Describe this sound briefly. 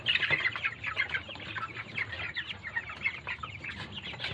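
A crowded flock of broiler chickens clucking and calling continuously, with many short clicks and taps among the calls and a steady low hum underneath.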